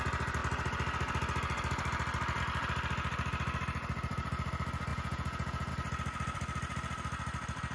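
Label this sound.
tiller engine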